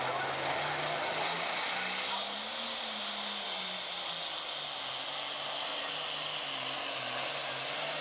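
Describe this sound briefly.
John Deere 4430 pulling tractor's diesel engine running flat out under load as it drags a weight-transfer sled.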